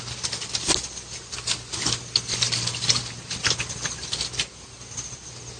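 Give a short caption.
Hands groping in shallow muddy water and mud.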